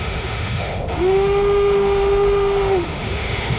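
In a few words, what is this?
RC excavator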